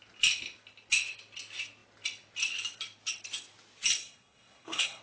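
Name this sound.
pistol parts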